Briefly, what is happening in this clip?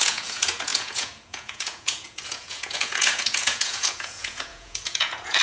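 Foil sachet of powdered whipped-cream mix crinkling and clicking as it is handled and snipped open with scissors.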